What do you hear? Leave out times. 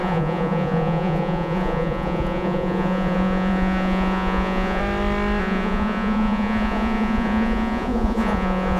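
Suzuki Swift Sport's stock 1.6-litre M16A four-cylinder engine running hard at high revs.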